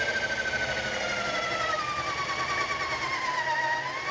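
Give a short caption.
Electric drill running under load, boring a hole up through a kitchen base cabinet's wooden frame. Its whine sags in pitch as the bit cuts deeper.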